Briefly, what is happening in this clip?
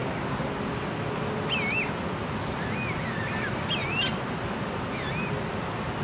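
A bird calling repeatedly.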